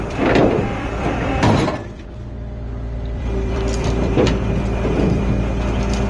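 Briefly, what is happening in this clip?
Rollback tow truck's engine running steadily, with irregular metal clanks and scraping from the burned-out car wreck being handled on the tilted bed.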